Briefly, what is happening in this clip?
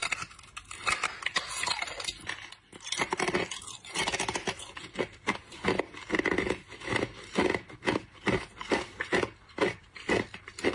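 Hard ice being bitten and chewed, a run of sharp crunches in quick succession.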